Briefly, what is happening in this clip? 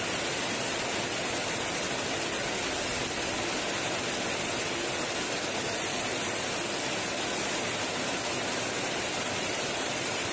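Heavy tropical rain falling steadily on wet ground and puddles, an even, unbroken hiss.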